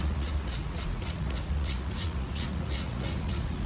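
Soft pastel stick dragged on its side across sanded pastel paper in quick, even strokes, about four a second, laying in dark shading. Faint and scratchy.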